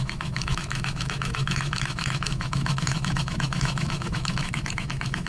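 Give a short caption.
A 1 mm bit in a hand pin vise scraping and grinding into a copper-clad circuit board as it is twisted by hand to start pilot holes: a dense run of fine scratching clicks over a steady low hum.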